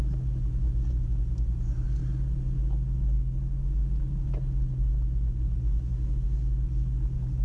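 Pickup truck's engine running steadily at low trail speed, with a constant low drone and tyre rumble on the gravel, heard from inside the cab. A faint click about four and a half seconds in.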